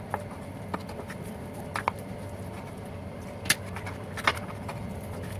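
A steel spoon clicking and knocking against the bowl now and then as gram flour is stirred with water into a thick batter: a few separate sharp ticks, the loudest two near the middle, over a steady low hum.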